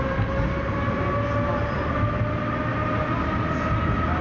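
Vintage tram running, heard from inside the passenger car: its traction motors whine in a tone that climbs slowly in pitch as the tram gathers speed, over a steady low rumble of the wheels on the track.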